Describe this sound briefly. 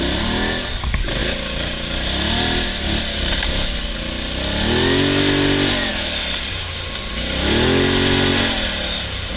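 ATV engine running at a steady speed.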